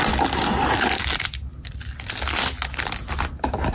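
Crinkling foil wrappers of Bowman Chrome trading-card packs and rustling cardboard as the packs are slid out of their box. The sound comes in irregular bursts, with a brief pause about halfway through.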